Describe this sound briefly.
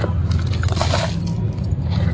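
Moist potting mix crumbled by hand into a thin plastic cup: irregular soft crunching and rustling of the soil, with light scrapes against the cup.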